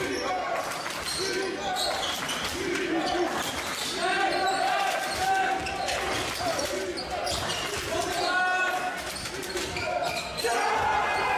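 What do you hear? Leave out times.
Basketball being dribbled on a sports-hall floor, bouncing repeatedly, with voices in the hall.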